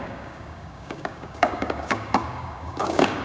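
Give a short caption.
Plastic sport-stacking cups clacking against each other and the wooden floor as they are up-stacked into a pyramid and down-stacked again, in several quick flurries of sharp clacks with short pauses between.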